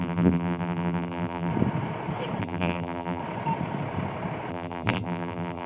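Steady low street noise of idling vehicles, including a fire engine on scene, with a faint continuous high tone. A few light clicks, and one sharp click about four and a half seconds in.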